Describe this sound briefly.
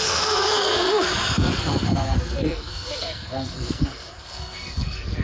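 Freewing Me 262 twin electric-ducted-fan RC jet making a pass.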